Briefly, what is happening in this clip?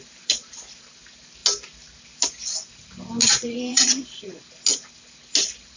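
Metal spatula knocking and scraping against a steel wok while stir-frying vegetables in sauce.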